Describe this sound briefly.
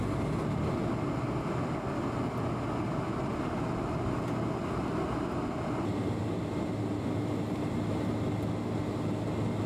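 Cabin noise inside a Boeing 747 rolling on the ground: a steady engine rumble with a faint high whine.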